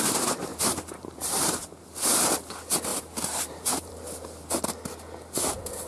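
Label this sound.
footsteps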